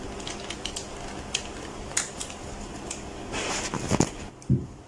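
Scattered light clicks and taps from handling a mixing bowl while thick cake batter is poured out of it, then a brief rustle and a soft knock near the end.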